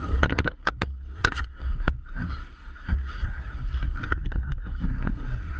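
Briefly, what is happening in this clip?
Kayak paddled through fast, shallow creek water: the paddle splashes and knocks, and water rushes around the hull.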